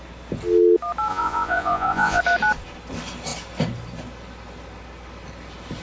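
A telephone line is opened: a brief dial tone, then a quick run of about eleven touch-tone (DTMF) beeps as a phone number is dialed over the line.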